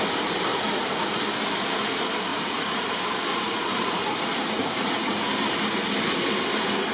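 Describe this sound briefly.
Steady hiss.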